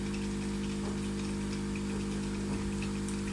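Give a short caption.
Steady low hum of running aquarium equipment.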